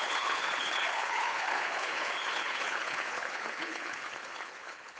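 Audience applauding, with a few shouts, fading away over the last couple of seconds.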